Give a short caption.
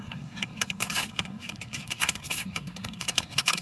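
Small metal parts of muzzle-loading gear clicking and jingling as they are handled.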